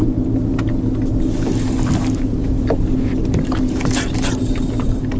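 Bass boat's bow-mounted electric trolling motor running with a steady low hum, with a low rumble beneath it and a few faint ticks.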